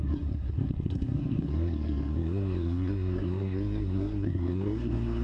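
Off-road trail motorcycle engine pulling hard in a low gear, its pitch rising and falling as the throttle works, with clattering over rough ground.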